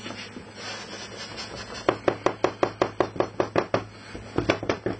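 A plastic rearing box full of flake soil and rotten leaves being jolted against the tabletop in quick succession, about seven knocks a second for two seconds, then a second shorter run after a brief pause, shaking the substrate down so it settles through the box. Softer rustling of the loose substrate comes before the knocks.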